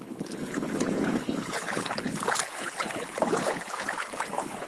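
Canoe paddles dipping and pulling through river water, with many small splashes and drips from the blades, and wind on the microphone.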